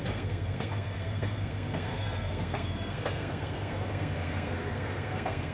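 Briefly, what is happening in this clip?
Devagiri Express passenger coaches running on the track, heard from an open coach door: a steady low rumble of wheels on rails, with a few short sharp clicks from the wheels and track.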